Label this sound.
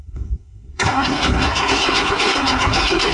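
starter motor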